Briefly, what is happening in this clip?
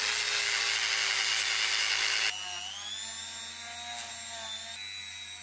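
Angle grinder with an abrasive wheel scrubbing rust off a perforated metal grille, loud and steady, cut together from several short takes.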